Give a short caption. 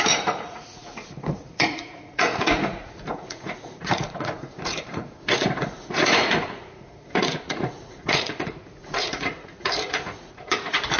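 Socket ratchet wrench clicking as it turns 19 mm bolts into a steel plow mount.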